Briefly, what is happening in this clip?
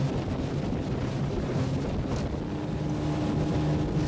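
Outboard motor of a small aluminium boat running at speed.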